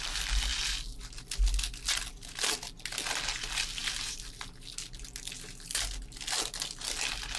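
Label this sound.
card pack wrapper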